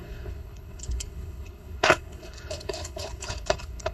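Small precision screwdriver driving screws into a laptop's aluminium bottom case: faint scattered clicks and ticks of the bit and screws on the metal, with one sharper click about two seconds in and a quick run of ticks after it.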